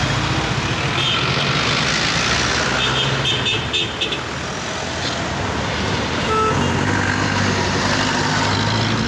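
Busy street traffic with engines idling and passing, and a quick string of about five short horn toots about three and a half seconds in.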